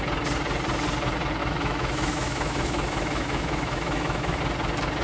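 Diesel engine of a small self-loading concrete mixer running steadily with a low, even hum. A hiss rises over it for a second or two near the start.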